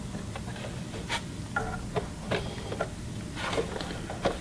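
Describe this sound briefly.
Singer Heavy Duty sewing machine stitching slowly, its needle mechanism making uneven clicks over a low hum, as a single layer of fabric at the edge fails to feed and is sucked down into the throat plate.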